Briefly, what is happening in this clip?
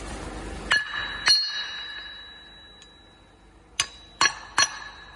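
Steel hammer striking the steel eccentric casing drill bit as it is taken apart.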